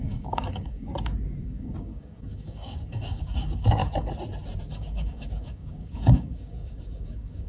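Soft scratching and crumbling of loose pressed-powder crumbs being shaken and tapped out onto a compact pan and tabletop, with many faint fine ticks. One sharper knock comes late on.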